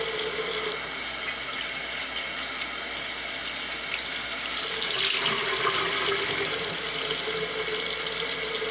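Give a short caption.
Bathroom sink tap running steadily, water pouring into the basin while a face is rinsed with a washcloth.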